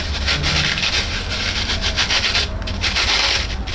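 Sandpaper wrapped around a polyurethane foam cylinder and twisted back and forth, rounding the foam: a continuous run of quick, dry rubbing strokes, loudest about three seconds in.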